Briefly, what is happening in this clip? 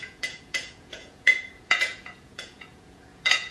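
A spoon clinking and scraping against a glass mixing bowl as meat sauce is scooped out.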